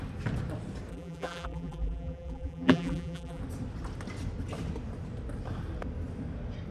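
Table tennis rally: the ball clicks off rackets and table, ending with a loud hit about two and a half seconds in. Then steady hall background with faint small taps.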